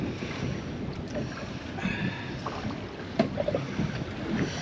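Wind buffeting the microphone and choppy sea water slapping around a small boat, a steady rushing noise with a few faint knocks near the middle.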